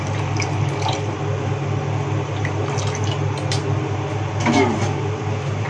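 Water briefly poured from a stainless-steel jug into a plastic bowl of liquid, splashing and dripping, over a steady low hum.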